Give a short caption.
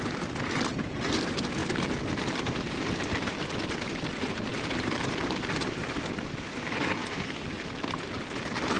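Wind rushing hard over an action camera's microphone on an e-mountain bike in a fast descent.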